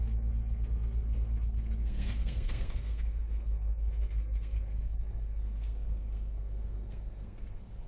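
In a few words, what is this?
bus engine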